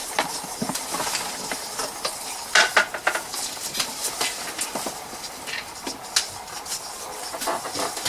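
Plastic stirring sticks scraping and tapping on an Eldon blood-typing card as blood is stirred into each reagent circle, with a few sharp clicks from handling the sticks, the loudest about two and a half seconds in.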